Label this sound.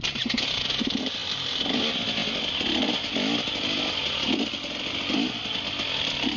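dirt bike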